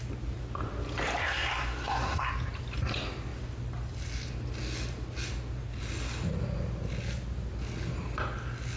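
Adjustable safety razor scraping through lathered two-day stubble on a cross-grain pass, a faint scratching repeated stroke after stroke. About half a second in there is a louder stretch of handling noise with a couple of sharp clicks.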